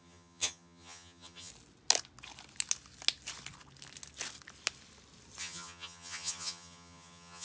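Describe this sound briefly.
Clear-glue jelly cube slime squished and kneaded by hand.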